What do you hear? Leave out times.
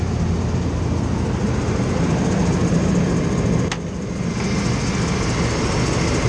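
1992 Chevy K1500's 4.3-litre V6 with throttle-body injection idling steadily through a Cherry Bomb muffler, running smoothly.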